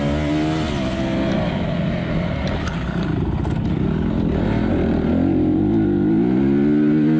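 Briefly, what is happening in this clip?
Motocross bike engine heard close up while ridden hard. Its pitch climbs through each gear and drops back at every shift.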